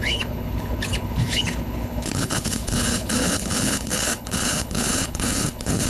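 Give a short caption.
Wire-feed welder arc crackling as it welds steel square tubing, in several long runs with short breaks between beads.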